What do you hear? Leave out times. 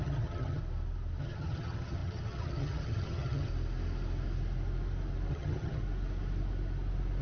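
Chao Phraya Express boat's diesel engine running under way: a loud, steady low rumble.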